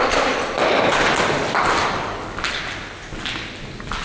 ruin of german ammunition factory in Ludwikowice Klodzkie, Poland
inside a bunker, jamming with the materials on the ground
17 October